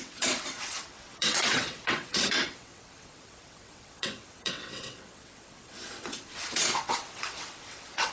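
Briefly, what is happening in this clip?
Short, irregular scrapes, scratches and clinks of hand tools working on a flat steel bar as it is measured and marked out on a workbench. They come in clusters of a few strokes, with quiet gaps between.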